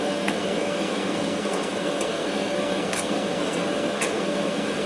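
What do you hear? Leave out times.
Corn fritters frying in oil in a stainless steel wok over a steady hiss, with a metal spatula clinking against the wok now and then as they are turned.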